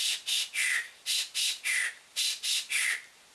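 Beatboxer repeating a breathy, voiceless 'hi-hi-hyuu' about four times, each time two short hisses and then a longer one that falls in pitch. This is the mouth-shape drill for a human-beatbox scratch sound.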